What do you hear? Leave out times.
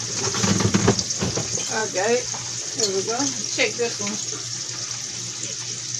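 Breaded green tomato slices frying in hot oil on the stove: a steady high sizzle that grows gradually fainter.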